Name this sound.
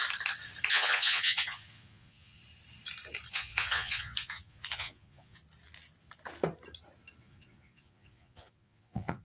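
paint spray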